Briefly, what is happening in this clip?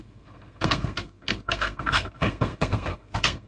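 Hands handling a TV's plastic speaker enclosure and internal cables and connectors: a run of light, irregular clicks and rustles.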